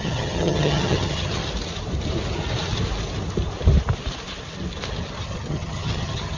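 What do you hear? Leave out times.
Strong thunderstorm winds gusting against a stopped car, in repeated buffets with a heavy low rumble of wind on the microphone and rain blowing across the car.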